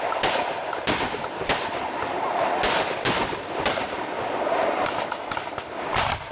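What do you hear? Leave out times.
Consumer aerial fireworks firing in rapid succession.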